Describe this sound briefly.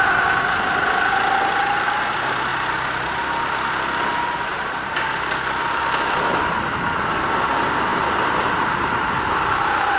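Go-kart's small gasoline engine running hard.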